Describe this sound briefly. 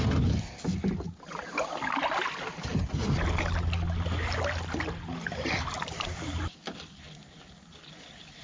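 Kayak paddling: paddle blades dipping and splashing in the water.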